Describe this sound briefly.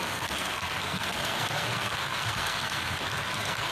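H0-scale model trains running on the layout: a steady whirring rush of metal wheels rolling on track.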